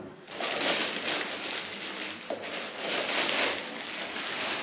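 Packaging crinkling and crackling as it is handled during unboxing: a continuous rustle with no separate strokes, easing off near the end.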